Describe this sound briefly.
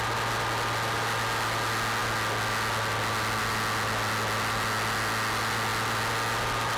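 2003 Yamaha R1 inline-four engine running at a steady pitch at track speed, under loud, constant wind rush on a bike-mounted camera.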